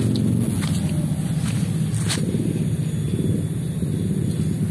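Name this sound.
engine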